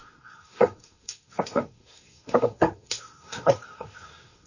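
Irregular soft knocks and slaps, about nine in all, as a whole raw chicken is handled, turned and rubbed with seasoning in a wooden bowl.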